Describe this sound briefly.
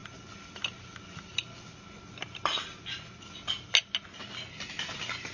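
Small hard toy-train pieces clicking and clinking as they are handled and set back on the track: scattered sharp clicks and knocks over a faint steady hum.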